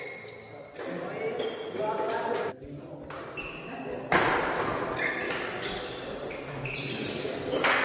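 Badminton doubles rally in a hall: short high squeaks of court shoes on the floor and sharp racket hits on the shuttlecock, over voices of players and onlookers.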